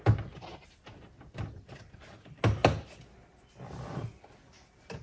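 Hard plastic knocks and clicks as dash trim parts are handled and pressed into place on a UTV dash: a sharp knock just after the start, a double knock near the middle, and a softer rustle about four seconds in.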